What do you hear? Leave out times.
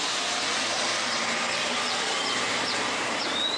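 Small birds calling.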